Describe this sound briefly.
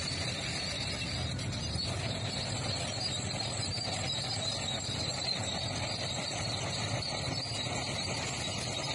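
Heavy diesel engines of mining haul trucks and an excavator running as the trucks manoeuvre, a steady low hum under a high steady whine.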